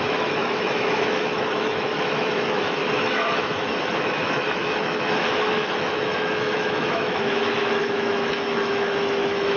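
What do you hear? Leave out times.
Arc of an automated roller-arcing welder hard-facing a sugar mill crusher roller: a steady crackling hiss with a faint wavering hum under it.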